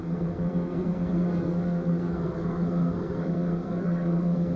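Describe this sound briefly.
Fishing boat's engine running steadily under way, a constant low hum with a hiss of rushing water from the wake.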